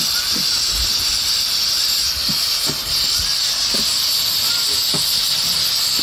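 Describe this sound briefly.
Prawn fried rice sizzling with a steady hiss in a large pan while a spatula stirs it, with soft, irregular scrapes and knocks of the spatula against the pan.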